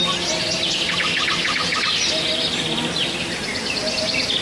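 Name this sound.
insects and birds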